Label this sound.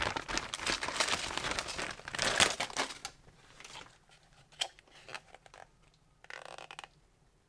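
plastic bag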